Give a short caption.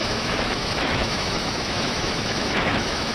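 Ultrasonic tank running.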